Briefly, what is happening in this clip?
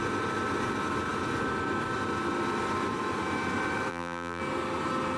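Toolmex TUR 560 M engine lathe running under power: a steady mechanical whine with several held tones from its geared drive.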